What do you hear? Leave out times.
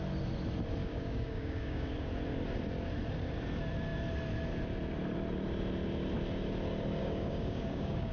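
KTM Duke 200 single-cylinder engine running under way, over steady wind and road noise.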